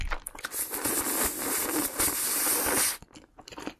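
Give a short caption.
Close-miked eating sounds: a person slurping ramen noodles from tteokbokki and chewing.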